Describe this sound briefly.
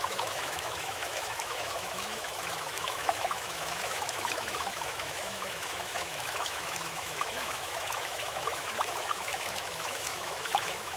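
Running water of a small stream, a steady babbling and trickling with fine splashy ticks and no change in its flow.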